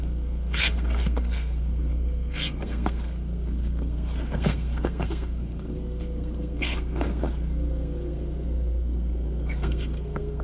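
Rubber RC truck tire and leather work gloves squeaking as the tire is twisted and pulled against its plastic rim, to break glue that is still holding. About five short squeaks, each rising then falling, with a few soft clicks between, over a low steady hum.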